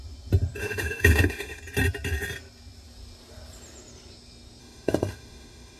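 Glazed ceramic platter clinking and scraping against the kiln shelf as it is lifted out of the kiln: a cluster of ringing clinks and knocks about half a second in, then one more knock about four and a half seconds in.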